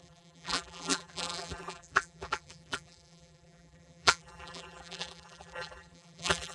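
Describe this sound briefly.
Irregular crunching and scraping of slushy, chipped ice around an ice-fishing hole, with a few sharp knocks.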